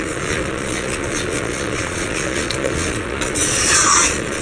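A flat metal spatula stirs and scrapes a thick besan-and-sugar-syrup mohanthal mixture around a metal kadhai, making a steady rasping scrape. A louder scrape comes about four seconds in.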